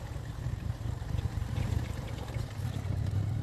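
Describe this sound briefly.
Motorcycle engine running steadily while riding, with wind rushing over the microphone.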